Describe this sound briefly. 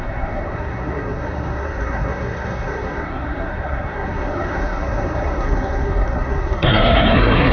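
A jet airliner passing close on its landing approach.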